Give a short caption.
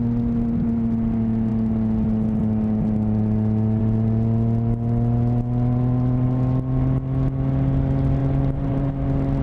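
Sport motorcycle engine running at speed, heard from the rider's seat: a steady engine note that rises slowly as it pulls, dips and drops back a few times as the throttle eases and gears change, with a steady rush of wind.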